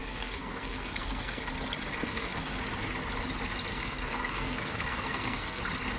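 Water running steadily and trickling into the stainless-steel bowl of a horse waterer as it refills.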